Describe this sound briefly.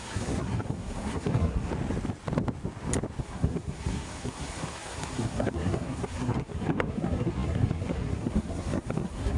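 Wind buffeting the microphone over the wash of surf.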